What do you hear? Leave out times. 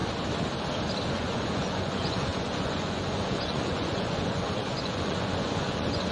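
Waterfall pouring steadily onto rock, a loud, even rush of falling water.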